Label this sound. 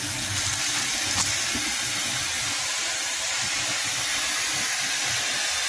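hiss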